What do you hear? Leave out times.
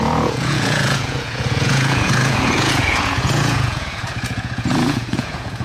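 Off-road enduro motorcycles revving hard as they ride through a wooded trail, one after another. The engine note rises and falls again and again through the throttle changes.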